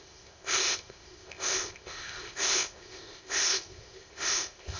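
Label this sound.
breathing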